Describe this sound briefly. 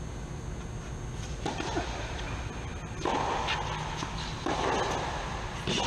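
Tennis rally.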